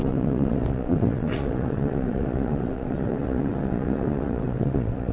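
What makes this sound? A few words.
car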